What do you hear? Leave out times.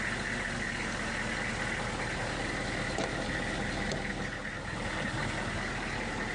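AM General Humvee H1's 6.5-litre V8 diesel idling steadily while it warms up after a cold start, with a steady high whine over the engine sound.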